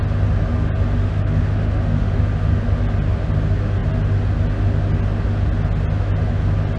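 Bathroom exhaust fan running steadily: a constant low motor hum with an even rush of air, unchanging throughout.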